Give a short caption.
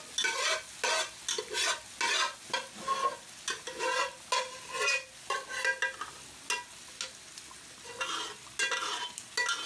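Duck stew sauce sizzling and bubbling in a wok with a steady hiss.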